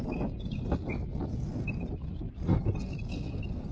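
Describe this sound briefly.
Wind buffeting the microphone in a steady low rumble, with a runner's footfalls on grass and his breathing as he runs downhill.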